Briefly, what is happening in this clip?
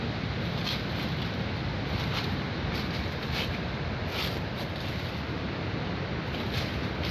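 Walking through forest undergrowth: about six short, irregular crackles of dry leaf litter and twigs underfoot and against the brush, over a steady hiss.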